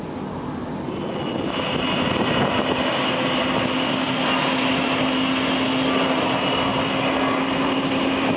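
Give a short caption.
Jet airliner engine noise, loud and steady.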